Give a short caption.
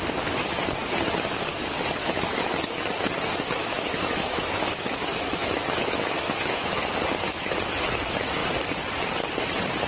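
Heavy rain falling on standing floodwater, together with floodwater rushing through a gateway: a steady, dense hiss that does not let up.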